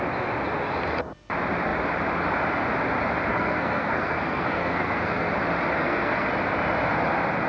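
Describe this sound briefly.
Diesel locomotive hauling a loaded freight train, a loud, steady drone without a clear rhythm.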